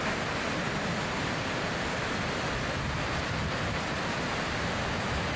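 Multi-tiered waterfall cascading over several drops: a steady, even rush of falling water, with a few brief low bumps near the end.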